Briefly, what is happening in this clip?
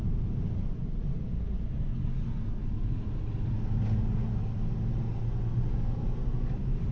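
Abarth 695 70th Anniversario's 1.4-litre turbocharged four-cylinder engine running with road noise, heard from inside the cabin at highway speed. The engine note holds steady.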